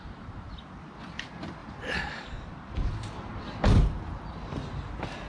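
The driver's door of a BMW E36 318i is slammed shut once, a sharp single thud about four seconds in, after a few lighter knocks and rustles.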